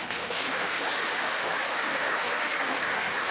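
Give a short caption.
Audience applauding, with one person's hands clapping close to the microphone.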